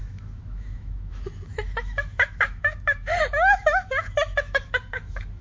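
Rustling and clicking from a toy-poodle puppy digging and chewing in its pet bed. About one and a half seconds in, a quick run of short squeaks starts and goes on for about three and a half seconds, and then it dies down.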